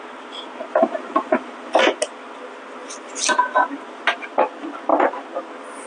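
Orange plastic spindle-sander table inserts clicking and knocking against the sander's plastic base as they are handled and pushed into their storage slots: an irregular run of a dozen or so sharp clicks.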